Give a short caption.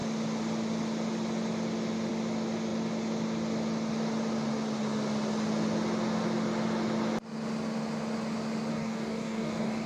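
Hitachi EX1200 excavator's Cummins QSK23 diesel engine running at a steady speed during its running test after a radiator replacement. It makes a constant drone with a strong steady hum.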